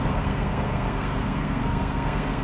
Rue Irene Joliot Curie, Colombelles, France - Grand Halle Travaux
Workers in the "Grande Halle", Machines noises, Colombelles, France, Zoom H6